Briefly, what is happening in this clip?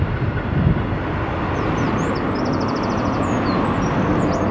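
A pair of Class 60 diesel freight locomotives, with eight-cylinder Mirrlees engines, hauling tank wagons past.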